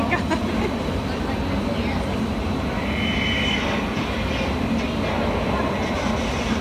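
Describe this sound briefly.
Strong, steady rushing wind from a hurricane simulator's blowers, with the simulated wind at about 53 to 79 mph.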